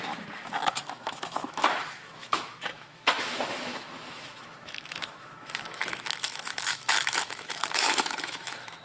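Foil wrapper of a trading-card pack crinkling and tearing as it is opened by hand, in several spells of rustling, the loudest near the end.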